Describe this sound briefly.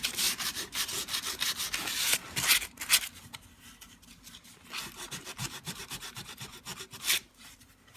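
Hand tools working the surface of a carved relief plaque.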